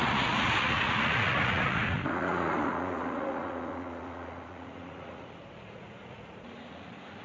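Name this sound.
jet airliner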